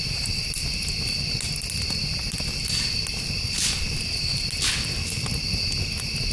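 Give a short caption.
Crickets trilling steadily at night over a log campfire that crackles, with sharp pops scattered throughout.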